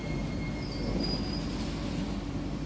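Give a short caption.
Cabin of an SMRT C151C metro train braking into a station.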